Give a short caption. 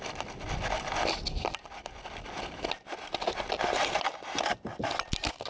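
A prairie dog handling a GoPro at close range.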